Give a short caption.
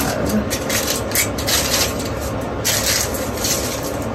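Soft rustling and handling noises as a small container and paper are worked by hand, in short scratchy bursts several times over a low steady hum.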